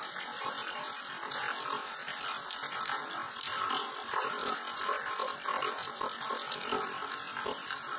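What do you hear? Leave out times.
Water moving inside an upside-down plastic bottle held over a steel sink, an uneven steady watery noise.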